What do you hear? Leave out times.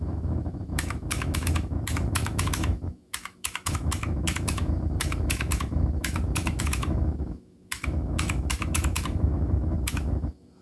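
Round, typewriter-style keys of a pink calculator being pressed in quick runs of clicks, broken by a few short pauses.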